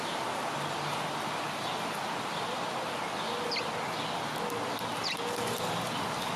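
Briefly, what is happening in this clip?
Outdoor bird ambience over a steady hiss.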